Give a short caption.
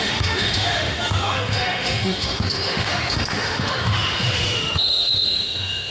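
A basketball dribbled on a hardwood gym floor, short repeated bounces heard over players' and spectators' voices in a reverberant gym.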